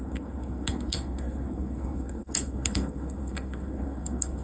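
3D-printed plastic ratchet-joint pieces clicking as they are pressed and snapped together by hand: a series of sharp, irregular clicks, loudest about a second in and halfway through.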